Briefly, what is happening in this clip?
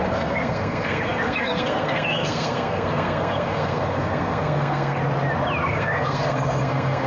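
Many small songbirds chirping and twittering over a steady low engine hum.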